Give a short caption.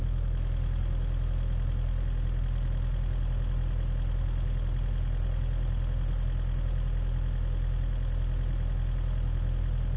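Kubota KX057-5 mini excavator's diesel engine running at working revs.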